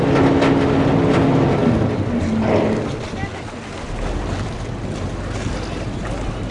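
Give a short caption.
Passenger ship's engine droning steadily as the boat cruises, heard from the deck.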